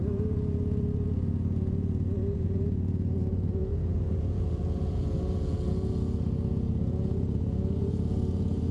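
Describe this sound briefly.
Harley-Davidson cruiser's V-twin engine running steadily under way, with a steady low drone and a slightly wavering tone above it.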